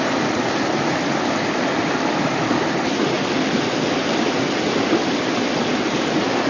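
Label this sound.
stream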